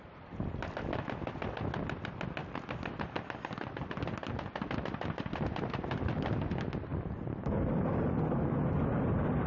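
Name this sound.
gunfire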